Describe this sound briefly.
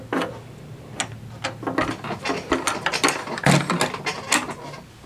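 Steel ammo can and keyed cable locks being handled: irregular metallic clicks, clanks and rattles as the lock cables are threaded through the lid latch and the lock is fastened, with a sharper clank now and then.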